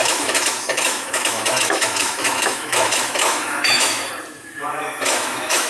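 Tyre-fitting work at a tyre changer machine: a run of irregular metallic clicks and rattles, with voices in the background.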